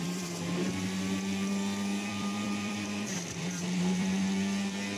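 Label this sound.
juicer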